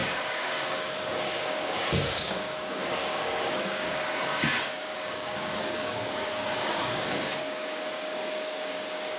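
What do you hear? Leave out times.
Electrolux canister vacuum cleaner running steadily: a constant motor whine under the rush of suction air, the hiss brightening and dulling as the nozzle is worked across the floor.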